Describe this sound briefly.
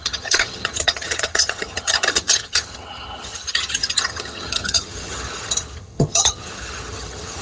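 Small gas canister camping stove burning with a steady hiss under a metal mug, with scattered clinks and light knocks of metal cookware and gear being handled.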